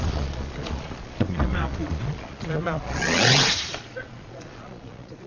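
Indistinct voices in a boxer's corner between rounds, with a short, loud rushing whoosh about three and a half seconds in.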